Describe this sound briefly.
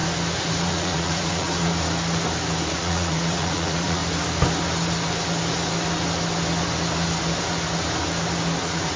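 Fish pieces deep-frying in a wok of hot oil: a steady sizzle of bubbling oil over a constant low hum.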